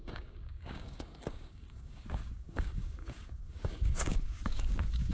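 Footsteps of one person walking over sand-covered paving and onto loose sand, a few steps a second, louder from about four seconds in.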